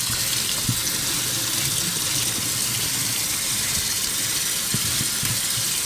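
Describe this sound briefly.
Kitchen faucet running steadily into a stainless steel sink.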